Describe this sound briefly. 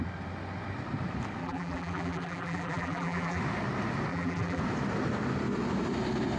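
Heavy trucks driving past on a highway: engines running and tyre noise swelling and fading as each goes by.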